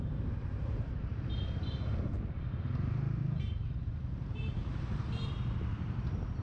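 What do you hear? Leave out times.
Honda Winner X motorcycle being ridden on the road: a steady rumble of engine and road noise with wind buffeting on the helmet-mounted action camera's microphone.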